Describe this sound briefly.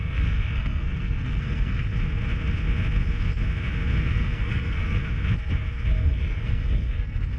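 Wind buffeting the microphone and the hiss of skis sliding over packed snow during a downhill run.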